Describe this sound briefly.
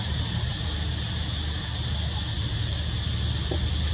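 Steady high drone of forest insects.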